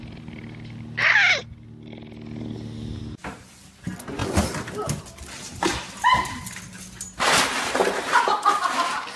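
A dog lets out one loud cry that falls in pitch about one and a half seconds in; later, a small dog yips and whines amid rustling and knocking.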